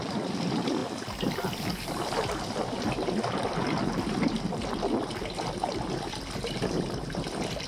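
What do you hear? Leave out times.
Water trickling and flowing in a steady rush.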